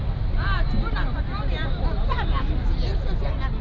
澎湖魚市場, Magong City - Walking in the fish market
Walking in the fish market
Magong City, Penghu County, Taiwan, 22 October 2014